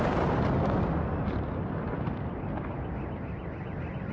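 Missile-strike explosion: a sudden loud boom that dies down into a rumble over about a second and a half. A car alarm wails in a repeating pattern underneath.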